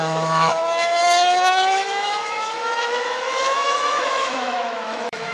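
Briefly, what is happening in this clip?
2012 Formula 1 cars' 2.4-litre V8 engines screaming at high revs as they run through the corners. The pitch swoops down and climbs again with gear changes.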